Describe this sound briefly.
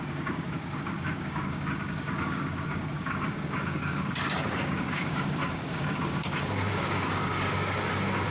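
Steady drone of construction machinery running.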